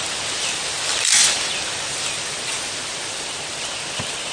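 A single shotgun shot about a second in, one short sharp crack that dies away quickly: a handloaded buckshot round of 18 pellets of .31-caliber buckshot over a TPS cushion wad.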